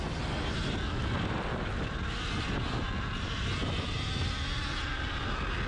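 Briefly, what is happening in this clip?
Sur-Ron Ultra Bee electric dirt bike ridden over a dirt track: a steady rush of tyre, chain-drive and wind noise.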